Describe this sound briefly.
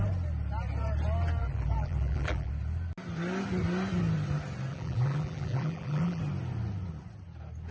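Rock-crawling buggy's engine idling and being revved in short blips as it climbs over a rock ledge on big tires, the revs rising and falling again and again. A burst of revs comes early.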